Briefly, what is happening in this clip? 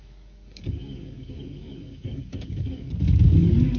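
Opel Omega's 2.2-litre Z22XE four-cylinder engine cold-started at −28 °C after standing two days.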